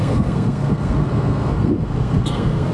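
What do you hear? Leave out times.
Steady road and engine noise from a vehicle moving along a city street.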